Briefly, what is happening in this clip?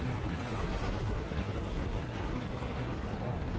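Helicopter engine and rotor running steadily while hovering, loud and unbroken, heard from the open cabin door.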